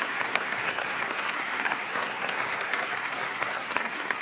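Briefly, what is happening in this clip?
Audience applauding.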